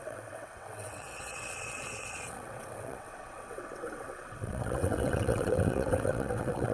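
Scuba regulator breathing underwater: a hiss of inhaled air through the regulator at about a half to two and a half seconds in, then a loud bubbling rumble of exhaled air from about four and a half seconds in that lasts a couple of seconds.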